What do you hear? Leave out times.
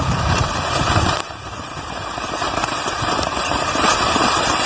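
TNT "Happy Trolls" consumer fireworks battery firing.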